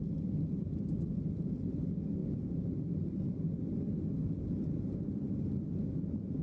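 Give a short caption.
Jet airliner engines at takeoff power, heard inside the cabin from a window seat over the wing during the takeoff run and climb-out. It is a steady, deep rush with no change in pitch.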